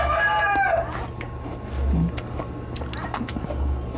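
A rooster crowing, the drawn-out call falling away and ending about a second in. After it, faint scattered clicks of a crisp kamias fruit being bitten and chewed.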